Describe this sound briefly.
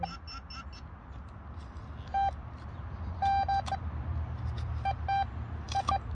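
Metal detector giving short, repeated beeps in small groups as its coil is passed over a dug hole: the buried target is still in the ground.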